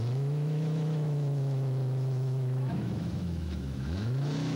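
Audi Quattro A2's turbocharged five-cylinder engine revved hard as the car, running without one front wheel after a collapsed front strut, struggles for grip. The revs climb and hold for a couple of seconds, drop about three seconds in, then sweep down and climb again near the end.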